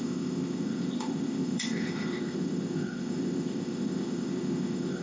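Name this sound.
spoon and bowl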